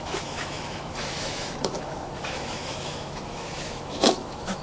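Rubbing and rustling of a knobby motorcycle tire being pressed and handled while heavy reusable zip-tie straps (MotoZipps) squeeze its beads together, with a few sharp clicks, the loudest about four seconds in.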